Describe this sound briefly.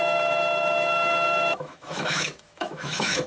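A Macma thickness planer runs steadily with a whining hum.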